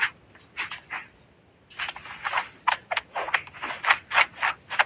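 A hand rubbing a cat's fur briskly: faint, quick scratchy rustling strokes, about four a second, starting about two seconds in.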